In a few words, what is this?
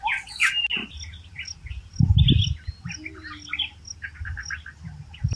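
bird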